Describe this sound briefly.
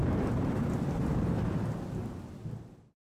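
Thunderstorm.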